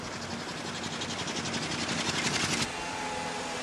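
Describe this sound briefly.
Street traffic.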